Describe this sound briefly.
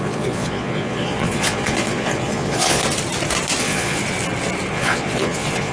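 Trading cards and their plastic packaging being handled with latex-gloved hands: scattered crinkles and sharp clicks over a quiet room background.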